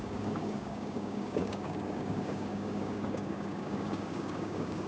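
Boat engine running with a steady low hum under a broad hiss. The sound cuts out for an instant near the end.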